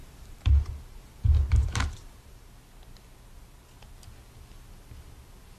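Brief handling noises of a strip of tape and scissors over a cutting mat: a bump with a rustle about half a second in, a short cluster of rustling clicks around one and a half seconds in, then only a few faint ticks.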